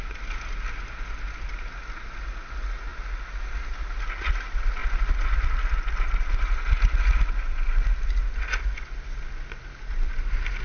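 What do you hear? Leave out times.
Land-sailing cart with a windsurf sail running fast over hard beach sand: wind rushing over the cart-mounted microphone with a low rumble and a steady hum from the rolling cart.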